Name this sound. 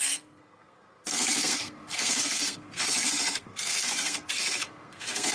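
wood sanding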